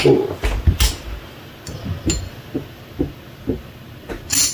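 Casino chips clicking as they are picked up and set down on a felt craps layout: a string of light clicks, the loudest about a second in and again near the end.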